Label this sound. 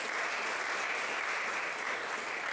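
audience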